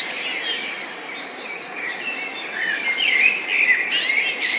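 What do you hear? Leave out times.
Forest birdsong.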